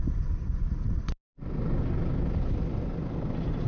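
Low, steady wind rumble on the microphone of an outdoor handheld recording. About one and a half seconds in, the sound drops out completely for a moment at an edit, then the rumble resumes.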